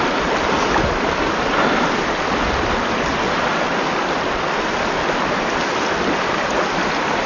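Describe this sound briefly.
Clear mountain stream running over a rocky bed in a steady rush.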